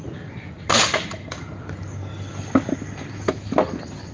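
A single shot from a break-barrel air rifle about a second in: one sharp crack that dies away quickly. A few lighter clicks follow near the end.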